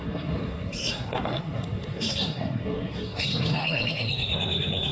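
Small birds chirping, ending in a rapid run of repeated high chirps over the last two seconds. A single sharp tap sounds just after a second in.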